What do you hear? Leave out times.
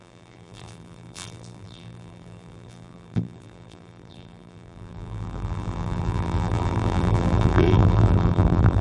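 An old saloon car's engine.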